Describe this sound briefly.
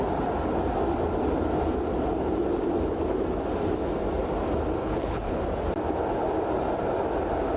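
Interurban electric tram running at steady speed, heard from inside the driver's cab: a constant rumble of wheels on rail.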